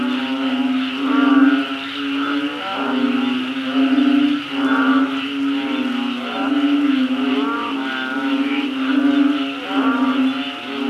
Ban Na Tin (Krabi Province) - Toads and Frogs singing during the night
During the night in the small village of Ban Na Tin (Krabi Province), after the rain, toads and frogs are happy and singing.
Recorded by an ORTF Setup Schoeps CCM4x2 in a Cinela Windscreen
Recorder Sound Devices 633
GPS: 8.0651833, 98.8099667
Sound Ref: TH-181015T03
อ.เมือง Krabi, Thailand